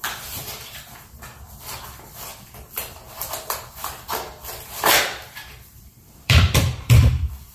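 Clothing rustling and light clicks as a pistol holster is worked into a jeans waistband, followed near the end by two heavy thumps a little over half a second apart.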